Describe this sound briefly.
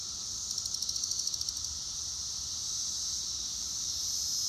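Brood X periodical cicadas chorusing in a small oak: a steady, high-pitched drone with a fainter, lower steady tone beneath it. Several louder buzzes from nearby cicadas swell out of it.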